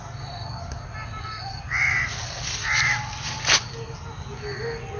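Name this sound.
crow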